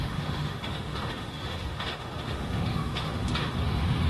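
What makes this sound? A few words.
thunder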